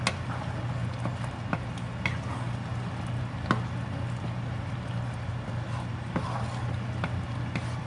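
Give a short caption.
Thick mung bean stew simmering in a frying pan, bubbling with scattered pops and clicks while a wooden spatula stirs it, over a steady low hum.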